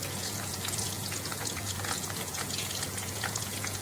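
Flour-coated chicken wings and drumsticks deep-frying in a pot of hot oil: a steady sizzle full of small crackles and pops. This is the first fry of a double fry.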